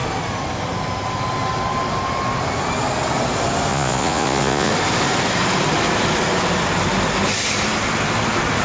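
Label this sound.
fire engine siren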